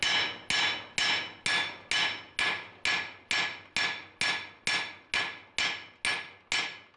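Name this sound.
hammer on anvil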